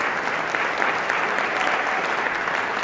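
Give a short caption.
Audience applauding.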